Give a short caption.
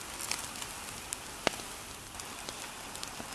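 Beef steak sizzling on a wire grill rack over a charcoal fire: a steady hiss broken by scattered sharp pops and crackles.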